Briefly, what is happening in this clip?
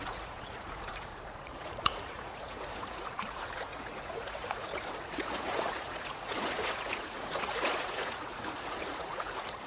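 Wet, gurgling noise from the open mouth during work on braces, with a few sharp clicks as metal dental instruments touch the brackets.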